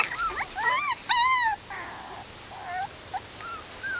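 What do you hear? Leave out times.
Miniature Pinscher puppies whining and yipping in short, high-pitched cries that come and go, with a few louder clusters of cries.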